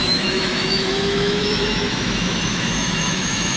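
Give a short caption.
Jet engine running loud and steady.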